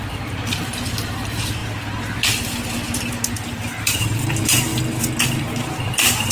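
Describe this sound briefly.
Dry twigs and branches cracking and snapping in a pile of brush as branches are pulled off for goats to browse.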